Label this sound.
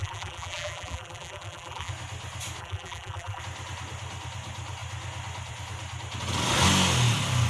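vehicle engine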